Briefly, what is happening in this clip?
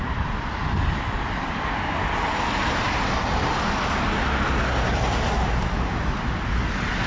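Road traffic.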